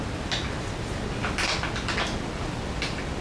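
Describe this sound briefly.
Scattered light metallic clicks and ticks, coming irregularly, as hands work a bicycle's front-wheel quick-release skewer, tightening it just until pressure is felt.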